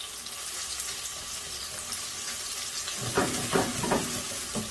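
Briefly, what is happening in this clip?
Sliced garlic and spring onions being lightly sautéed in hot sunflower oil in a non-stick frying pan: a steady sizzle, stirred with a silicone spatula.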